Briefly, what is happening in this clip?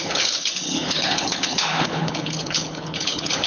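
Steel link chain being wrapped around a forklift's fork carriage and hooked onto a steel work basket to secure it against sliding off the forks: loose rattling of the links and many sharp metal-on-metal clinks.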